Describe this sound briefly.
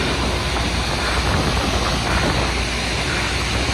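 Loram rail grinder train passing close by with its grinding stones working the rails: a steady grinding hiss over a low rumble, with faint regular clicks.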